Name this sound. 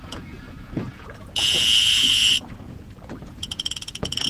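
fishing reel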